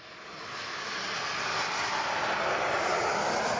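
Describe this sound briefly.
Twin-engine jet airliner on final approach flying low overhead.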